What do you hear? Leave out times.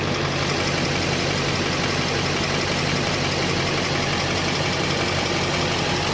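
2008 Chevy Express 3500 ambulance's Duramax 6.6 V8 turbo-diesel idling, heard from beneath the front of the van.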